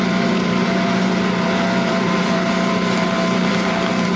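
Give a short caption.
Ankarsrum Assistent Original stand mixer running steadily at a medium speed, its motor turning the steel bowl so a wet flour-and-water dough churns against the roller and scraper. A constant motor hum with faint steady whining tones above it.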